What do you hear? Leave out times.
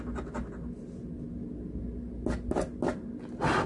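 Scratching the latex coating off a lottery scratch-off ticket in runs of short, quick strokes.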